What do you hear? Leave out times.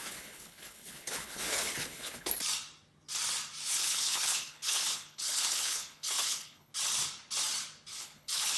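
Stiff brown wrapping paper crinkling and tearing as animals roll and scrabble in it, a dense crackle.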